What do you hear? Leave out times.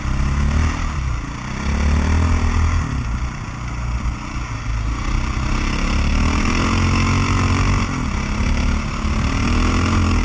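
Motorcycle engine running hard and accelerating, its pitch rising again and again as it revs up and shifts gears, heard from on board the bike with heavy wind rumble on the microphone.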